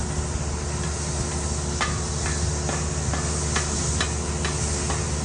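Skid-steer sweeper running steadily down the road as it brushes the aggregate base clear of dust. From about two seconds in come irregular sharp ticks, a few each second.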